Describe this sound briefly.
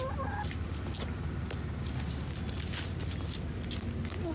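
Domestic hens clucking while feeding.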